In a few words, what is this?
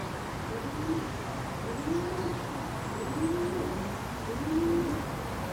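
bird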